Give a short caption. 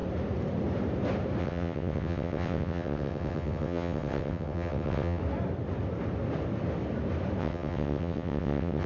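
Passenger train running over a steel truss rail bridge: a loud, steady rumble of wheels on the bridge deck with a fast clickety-clack of rail joints.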